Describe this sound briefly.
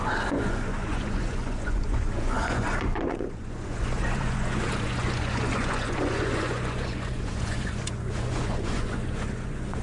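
Boat's outboard motor running steadily, an even low hum that does not change, with a few sharp knocks on the boat scattered through.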